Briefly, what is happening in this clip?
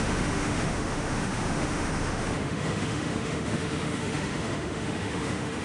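Small boat's outboard motor running at speed, with rushing water and wind buffeting the microphone. The engine's hum and the noise change abruptly several times.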